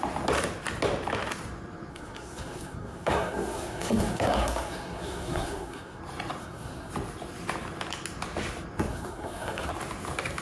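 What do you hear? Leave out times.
Light clicks, knocks and rubbing of plastic as a Hozelock hose reel is handled: the crank handle worked and the garden hose fed onto the reel drum.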